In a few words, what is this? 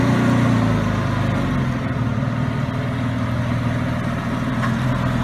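car engine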